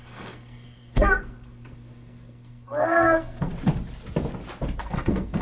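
A sudden short loud sound about a second in, then a brief wordless vocal sound from a person about two and a half seconds in, over a steady low room hum.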